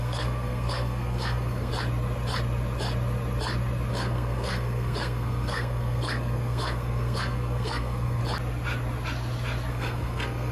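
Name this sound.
dog panting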